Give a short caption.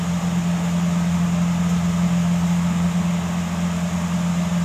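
Steady low machine hum, like an appliance or fan running.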